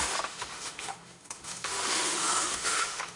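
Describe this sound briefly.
Masking tape and masking paper being peeled off a freshly spray-painted car grille: the tape rips away and the paper crinkles.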